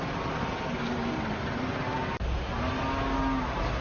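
Roadside vehicle noise with faint voices in the background; it breaks off suddenly about two and a half seconds in and gives way to a louder deep rumble.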